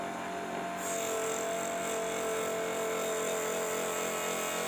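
Low-wattage mini table saw running with a steady motor whine. About a second in, the blade starts cutting into a 3 mm acrylic sheet, adding a high hiss and a second steady tone, and the sound grows slightly louder.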